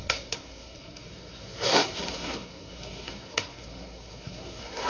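Steel trowel scraping and scooping wet mortar: a few light clicks, then two short scrapes, about two and five seconds in.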